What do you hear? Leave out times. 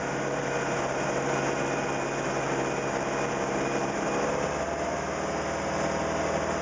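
Bayliner 175 speedboat's sterndrive engine running under way at cruising speed over the steady rush of churning water and wake.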